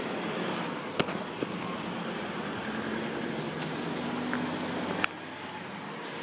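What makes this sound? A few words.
car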